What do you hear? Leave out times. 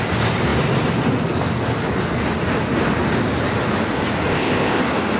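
A freight train's double-stack container well cars rolling past close by, a steady rumble with the clack of wheels over the rail joints.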